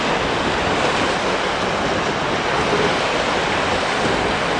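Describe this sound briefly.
Strong wind rushing over the microphone: a steady, even noise with rough low rumbling buffets.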